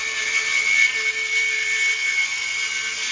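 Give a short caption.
Cordless circular saw cutting through a wood siding panel.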